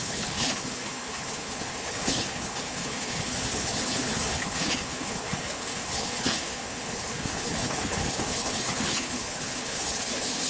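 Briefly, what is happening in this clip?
Steam locomotive at a standstill, hissing steadily.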